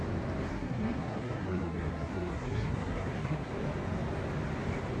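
Steady low engine rumble of a ship, with an even hiss of water and air noise over it.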